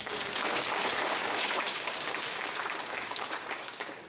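Audience applauding: the clapping starts suddenly, is loudest about a second in, and tapers off near the end.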